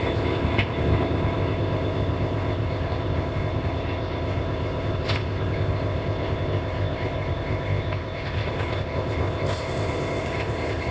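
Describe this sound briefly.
EMD HGMU-30-R diesel-electric locomotive idling steadily: a constant low engine hum with a steady whine layered over it.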